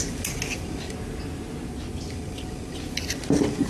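Low room noise with a few light clicks near the start and a sharper double tap about three and a half seconds in: small hard nail-art tools and a palette being handled and set down.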